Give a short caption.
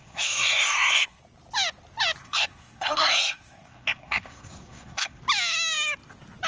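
Asian small-clawed otters crying for food.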